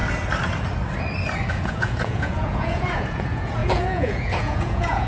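Outdoor ambience: a steady low rumble, with faint distant voices and a single sharp click about two seconds in.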